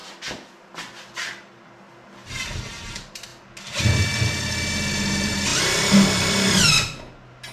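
A few clicks, then a small electric motor like a drill's. It runs briefly and quietly, starts up steadily about four seconds in, holds for about three seconds, and winds down near the end.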